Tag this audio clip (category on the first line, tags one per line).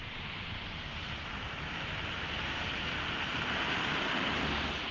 Sound effects > Vehicles
automobile
field-recording
rainy
vehicle
car
drive